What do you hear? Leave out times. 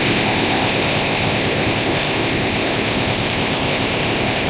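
A small waterfall and the rocky white-water stream below it, rushing steadily.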